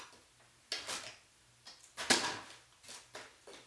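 Spoon scraping and packing a damp, sandy sugar mixture into a wooden candy board frame: a series of short scrapes, the loudest a little over two seconds in.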